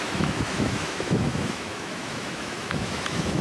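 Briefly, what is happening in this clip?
Wind buffeting the microphone in irregular gusts over a steady hiss of rough open sea.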